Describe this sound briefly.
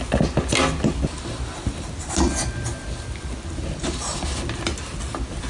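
Sparse sharp clicks and taps of ceiling fan canopy parts being fitted by hand.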